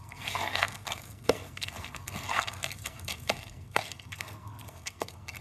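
Spoon stirring and scraping moist flattened green rice (cốm dẹp) in a plastic bowl, with irregular clicks against the bowl and the crinkle of a plastic glove.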